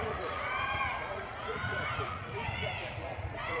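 Basketball sneakers squeaking on a hardwood court in quick, overlapping chirps as players run up the floor, over a steady arena crowd murmur.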